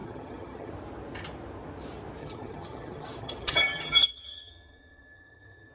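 Steel wrenches clanking against metal a few times about three and a half to four seconds in, ringing like a struck bell and fading over a second or two. Under it a steady background noise runs and stops abruptly at about the same moment.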